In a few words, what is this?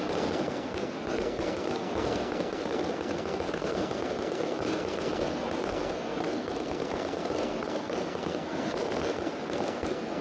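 fireworks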